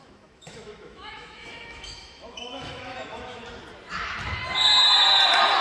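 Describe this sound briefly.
Handball game in a large, echoing sports hall: a ball bouncing on the court and players' voices calling.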